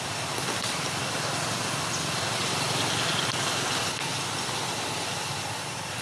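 Steady outdoor background rumble and hiss, with three short sharp clicks spread through it.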